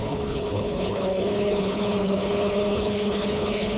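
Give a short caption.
Carbureted short-track race car engine heard from inside the cockpit at racing speed, its note rising and falling again and again as the car laps.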